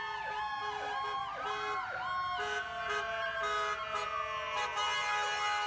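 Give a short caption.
Sirens of a passing fire engine and ambulance sounding together, overlapping and switching between slow rising-and-falling wails and fast yelps.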